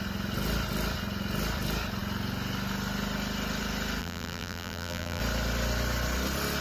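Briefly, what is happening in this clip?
Small 50cc four-stroke engine running on hydrogen gas, with its air intake blocked off.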